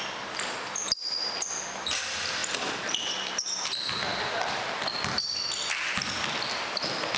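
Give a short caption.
Basketball bouncing on an indoor gym floor during play, with many short, high-pitched sneaker squeaks scattered throughout and a few sharp strikes.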